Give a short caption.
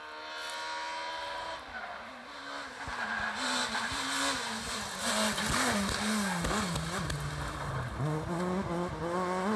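Rally car engines at full throttle.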